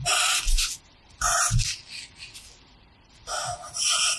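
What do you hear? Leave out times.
Pencil scratching on paper in a series of short strokes, writing Japanese hiragana characters in a practice workbook, with soft low knocks of the notebook against the pad beneath it.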